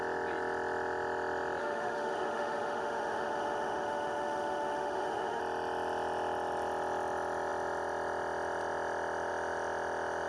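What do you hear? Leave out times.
12V twin-cylinder portable air compressor running steadily under load as it pumps up a car tyre.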